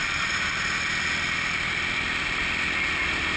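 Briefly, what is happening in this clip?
Honda motor scooter running at a steady cruising speed, its small engine hum under a constant rush of wind and road noise on the microphone.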